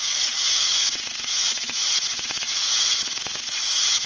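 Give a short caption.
Hand hammer striking a hot steel billet on an anvil: repeated metallic blows over a steady hiss.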